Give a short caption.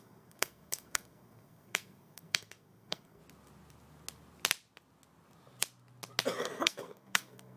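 Popcorn kernels popping in a campfire.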